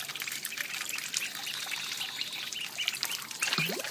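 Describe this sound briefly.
A brood of ducklings peeping continuously in many small high chirps.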